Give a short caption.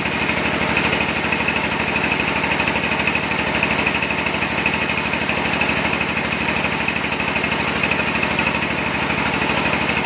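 Horizontal band sawmill running steadily without cutting.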